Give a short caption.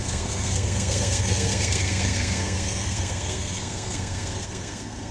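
Train passing: a locomotive's engine running steadily under the rush and rumble of wheels on rail.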